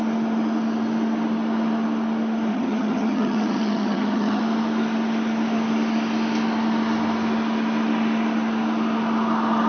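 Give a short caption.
Steady hum of a stationary electric train's onboard equipment heard from inside the carriage: one constant tone with a few faint clicks.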